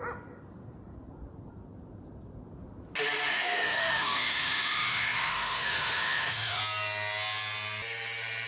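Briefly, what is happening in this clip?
A power saw running and cutting wood.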